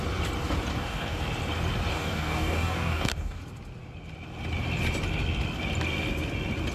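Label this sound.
bus engine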